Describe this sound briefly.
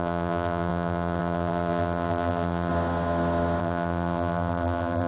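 A small boat's motor running steadily under way.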